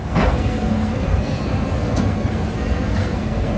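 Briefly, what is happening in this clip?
Escalator running.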